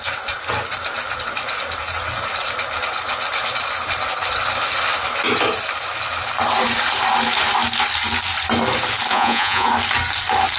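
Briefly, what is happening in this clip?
Chilli paste frying in hot oil in a kadai, the sizzle building.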